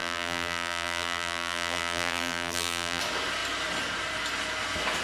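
Automatic filling, plugging, capping and labelling line for glass essential-oil vials running: a steady mechanical rattle and hum from its turntable, conveyor and drives, with light knocks, and two short hisses of air about three seconds apart from its pneumatic cylinders.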